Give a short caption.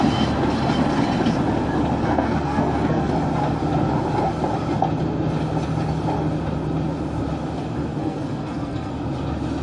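Sri Lanka Railways diesel train passing along the track below, its engine running with a low hum and its wheels rattling over the rails.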